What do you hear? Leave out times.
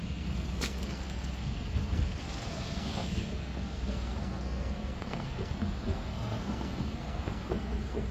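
Street traffic going by with a steady low rumble and passing vehicles swelling now and then.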